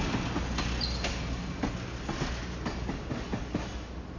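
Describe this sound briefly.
Passenger train passing close by: steel wheels clicking over the rail joints, with a steady low rumble.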